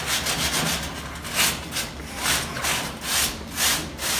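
Sandpaper rubbed by hand over a metal window grille in quick back-and-forth scraping strokes, about two a second. It is rubbing rust and old paint off the bars to prepare them for painting.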